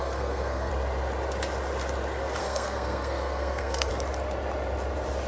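Engine of a distant forestry machine running steadily, a low rumble with a steady hum over it and a few faint clicks.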